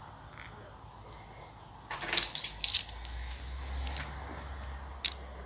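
Keys jangling and clinking for about a second as the wooden front door of the flat is unlocked and opened. A single sharp metallic click of the door latch follows about two seconds later.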